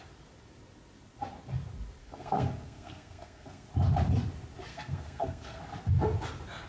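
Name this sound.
dancer footsteps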